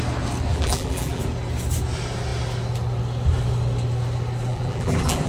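Elevator car in motion: a steady low hum with a few faint clicks.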